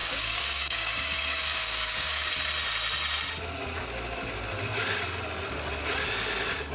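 Cordless drill running against the steel inner panel of a car's front body. It runs steadily for about three and a half seconds, then its sound changes a few times until near the end.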